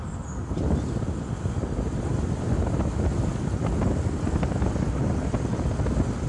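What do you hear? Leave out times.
Wind rumbling and buffeting on the microphone over the steady noise of a car driving along.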